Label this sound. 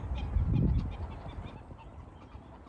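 goose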